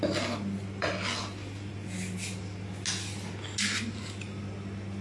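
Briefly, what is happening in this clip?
A metal spoon clinking and scraping against the mixing bowl and the metal muffin tin as cake batter is spooned into paper cases.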